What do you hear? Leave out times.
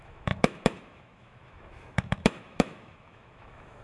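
A 25-shot, 30 mm consumer firework battery (cake) firing its red peony shells.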